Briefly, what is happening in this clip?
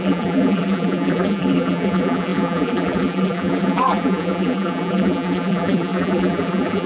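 Steady hiss and low hum of background noise, with a couple of faint, sparse keystrokes on a laptop keyboard.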